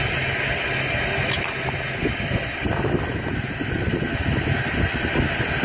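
A vehicle engine idling steadily, with a single click about one and a half seconds in. Rough, uneven rumbling on the microphone takes over about halfway through.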